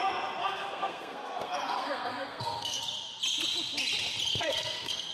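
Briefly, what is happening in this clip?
Shouting voices and a basketball bouncing on the court, echoing in a gymnasium during a game.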